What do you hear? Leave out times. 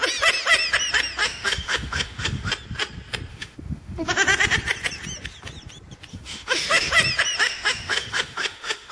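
A young child laughing: four bouts of rapid, high-pitched giggling, each a quick run of short pulses.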